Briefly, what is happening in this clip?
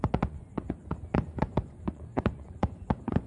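Fireworks display.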